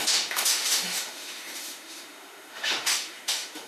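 Two small dogs sniffing and licking at a raw meat bone held out by hand, in a few short bursts during the first second and a half and again about three seconds in.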